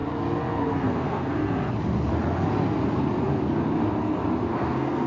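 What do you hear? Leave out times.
Several BriSCA F1 stock cars' V8 engines running and revving together, their pitches rising and falling over one another as the pack laps the track.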